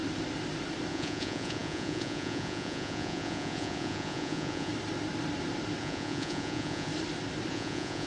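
Steady drone of a stationary police patrol car running, engine and air-conditioning fan, heard through its dashcam microphone, with a few faint ticks.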